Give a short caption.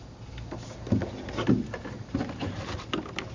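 Handling noise as cables are worked and a laptop is moved inside a road case.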